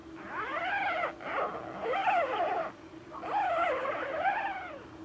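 An animal calling: about five wavering calls, each rising then falling in pitch, in two groups with a short break about halfway. A faint steady hum lies under them.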